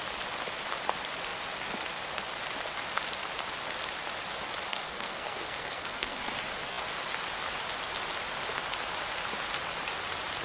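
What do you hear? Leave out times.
Steady rain falling, an even hiss with many individual drops ticking close by and now and then a louder single drop.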